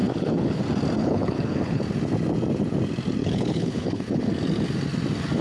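Kubota farm tractor's diesel engine running steadily under load as the tractor pushes soil with its front blade.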